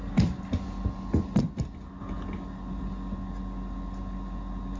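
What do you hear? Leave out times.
Camera handling noise.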